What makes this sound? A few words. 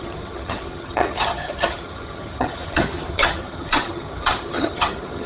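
knife chopping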